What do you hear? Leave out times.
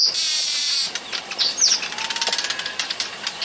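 Village weavers chattering.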